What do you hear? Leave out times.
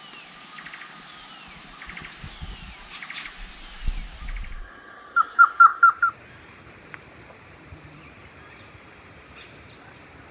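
Amazon rainforest sounds: birds calling.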